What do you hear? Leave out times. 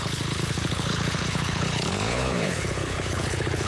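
Motorcycle engine revving up and down over and over.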